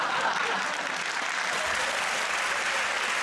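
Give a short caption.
Studio audience applauding steadily, the applause starting sharply right after a bleeped punchline.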